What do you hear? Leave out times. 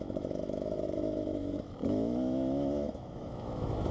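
Beta Xtrainer two-stroke dirt bike engine revving up and down as the bike is ridden along a dirt trail, the revs rising and dropping back again and again.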